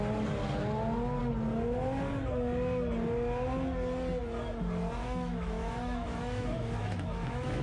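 Car engine held at high revs with a long, wavering squeal of spinning tires during a burnout, loud and continuous.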